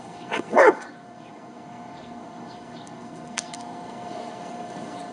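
German shepherd giving a single short, loud bark about half a second in. A faint sharp click follows about three and a half seconds in.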